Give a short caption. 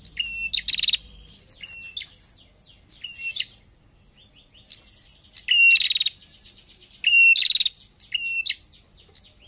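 Female prenjak calling loudly.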